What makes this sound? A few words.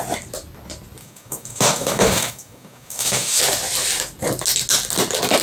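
box cutting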